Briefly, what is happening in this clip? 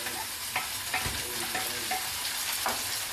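Fresh chopped tomatoes sizzling as they are tipped into a hot frying pan of onion and pepper-paste sauce and stirred with a spatula, with a few sharp knocks of the bowl and spatula against the pan.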